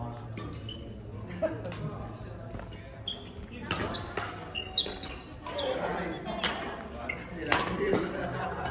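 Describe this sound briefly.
Badminton rally.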